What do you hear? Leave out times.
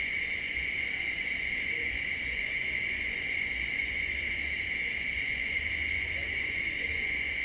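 Steady chorus of night insects, crickets chirring without a break, with a low rumble coming and going underneath.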